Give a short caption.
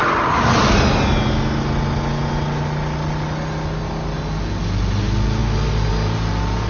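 A big old truck's engine running hard up close as it passes.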